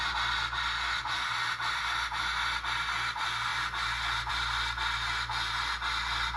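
Model Shay locomotive's SoundTraxx Tsunami2 sound decoder playing steam sounds through its small speaker: a steady hiss with a faint regular beat about twice a second, over a low hum.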